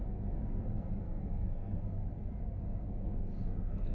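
Steady loud rumble of an MTR South Island Line S-Train running at speed, heard from inside the passenger car, with a faint high tone coming in near the end.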